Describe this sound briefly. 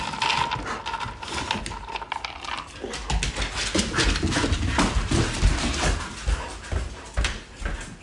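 Dogs scrambling and playing on a hardwood floor, their paws and claws clicking and thumping irregularly.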